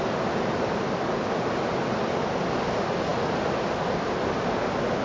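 Ocean surf washing onto a beach in a steady, unbroken rush, the early stage of a hurricane swell.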